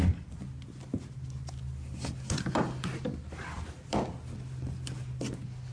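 Scattered knocks and clacks of portable pool frame parts being handled and worked at where a piece is stuck, over a steady low hum.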